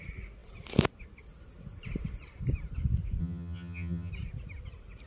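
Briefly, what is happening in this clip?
Small birds chirping over a gusty low rumble.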